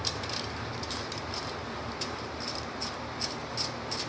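Socket ratchet clicking in short strokes on the bolts of a golf cart's rear differential cover as they are loosened a little at a time. A few sharp clicks a second over a steady low hum.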